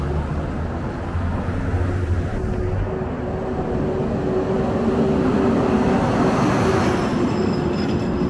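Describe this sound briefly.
City street traffic: a heavy vehicle passes close by.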